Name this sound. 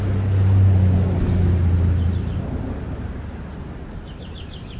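vehicle engine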